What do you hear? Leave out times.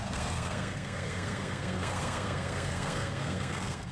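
Steiner 420 lawn tractor's engine running as it drives closer, growing louder.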